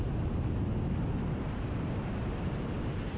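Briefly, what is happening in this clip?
Steady rush of wind on the microphone of a camera on a moving motorcycle, with road noise blended in.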